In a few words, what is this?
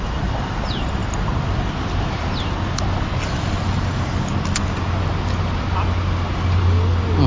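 road traffic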